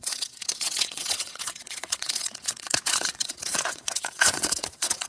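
Foil trading-card pack wrapper crinkling and tearing as it is handled and ripped open, a dense run of sharp crackles.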